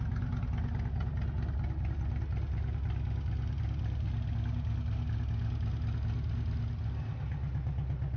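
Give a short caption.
2014 Harley-Davidson Street Glide Special's Twin Cam V-twin engine running.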